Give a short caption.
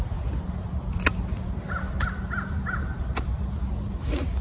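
Hand pruners snipping small shoots off a young peach tree.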